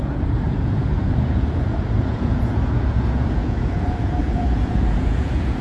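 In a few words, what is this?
tram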